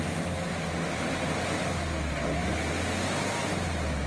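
4x4 engine running steadily under load, pulling a 4x4 stuck in mud on a tow strap.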